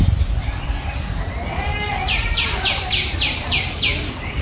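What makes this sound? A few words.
bird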